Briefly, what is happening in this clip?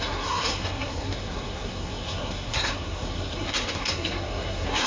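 Metal clinks and knocks as cast brake blocks are handled and fitted at a diesel locomotive's bogie wheel, over a low workshop hum.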